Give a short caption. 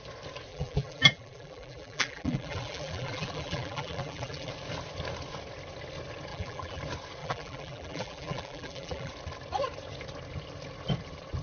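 Mutton and tomato stew simmering in a stainless-steel pressure cooker, with a plastic spatula stirring and knocking against the pot now and then.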